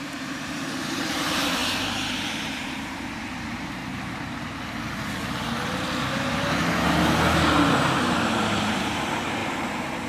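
Road traffic passing: one vehicle goes by about one and a half seconds in, and a louder one with audible engine tone goes by around seven and a half seconds in.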